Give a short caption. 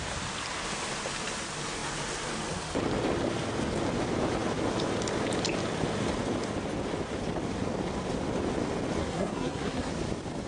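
Jeep running as it drives off-road.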